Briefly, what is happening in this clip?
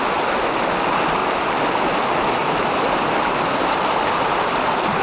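Steady rush of a fast, shallow mountain creek running over cobbles.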